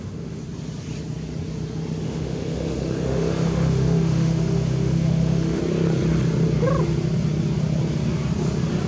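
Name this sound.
vehicle engine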